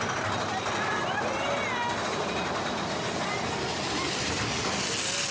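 Big Thunder Mountain Railroad mine-train roller coaster running along its track, a steady loud rumble that swells near the end, with riders' voices calling out over it.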